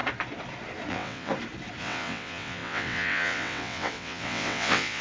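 A fabric bag being opened and rummaged through: rustling with scattered light clicks and a short hiss about three seconds in.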